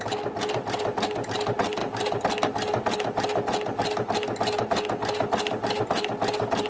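Domestic sewing machine running steadily while sewing a satin stitch (dense zigzag): a steady motor hum under rapid, even needle strokes. It stops abruptly at the end.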